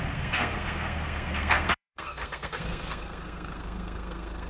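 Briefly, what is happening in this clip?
Kobelco SK50 mini excavator's diesel engine running with a few clanks as it sits on the truck bed.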